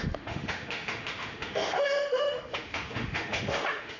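Women's wordless cries and yelps as they react to a shot of liquor, over clicks and rubbing from the phone being handled right against the microphone.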